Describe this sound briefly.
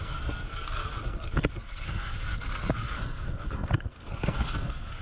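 Atomic alpine skis carving and scraping down a hard-packed groomed piste, edges hissing and chattering on the snow, the hiss swelling and fading with each turn. Wind buffets the microphone throughout.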